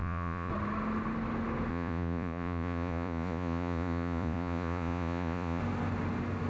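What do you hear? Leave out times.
Off-road truck engine pulling under load while wading through a flooded, muddy rut.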